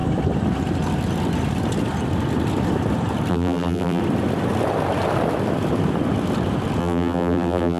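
Steady wind rumble on the microphone from riding along a road, with the vehicle's running noise underneath; it swells slightly near the end.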